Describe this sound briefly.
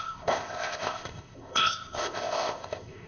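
Ice cubes scooped in a plastic cup and tipped into glass tumblers, rattling in the cup and clinking against the glass in repeated bursts.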